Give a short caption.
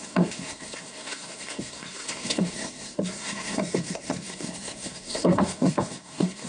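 A Norwex Spirinet scrubbing pad scrubbed rapidly back and forth against the inside of a wet, soapy stainless steel pot, working at stuck-on food residue. The rubbing strokes run on steadily.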